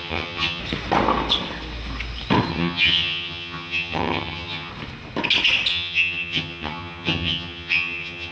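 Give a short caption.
Tennis rally on a hard court.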